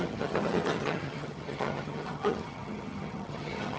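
Plastic jerrycans being handled on a wooden table: a sharp knock at the start, then a few lighter knocks and rattles.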